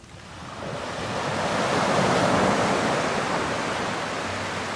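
Surf on a sandy beach: a wave breaking and washing up the shore, a hiss that swells over about two seconds and then slowly dies away.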